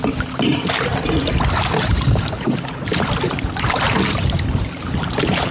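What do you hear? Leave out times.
Rowboat being rowed with wooden oars.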